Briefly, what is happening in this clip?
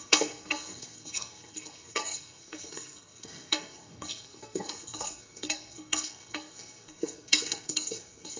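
A spatula stirring and scraping against a stainless steel pot.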